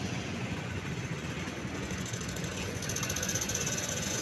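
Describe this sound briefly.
Diesel locomotives idling at a station, a steady low engine hum.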